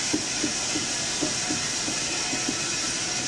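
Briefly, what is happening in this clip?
Freight car wheels rolling slowly along the rail under a steady hiss.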